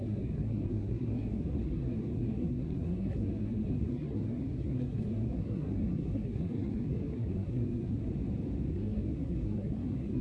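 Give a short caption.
Jet airliner cabin noise in flight: a steady, even rumble of the engines and rushing air.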